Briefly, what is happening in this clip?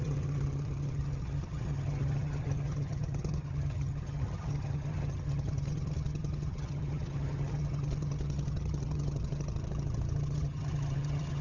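Harley-Davidson Shovelhead V-twin engine running steadily.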